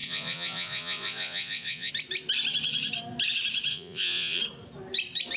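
Long-tailed shrike (cendet) singing a fast run of sharp high notes, about seven a second, broken in the middle by a harsher, scratchy chatter before the quick run resumes.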